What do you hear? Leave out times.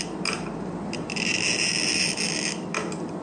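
Glass-cutting wheel of a bottle cutter scoring a wine bottle as it is turned by hand and pressed down firmly.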